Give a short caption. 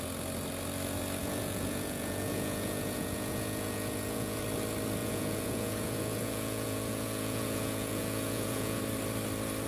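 Small two-stroke engine of a motorized bicycle running steadily under way, with wind hiss.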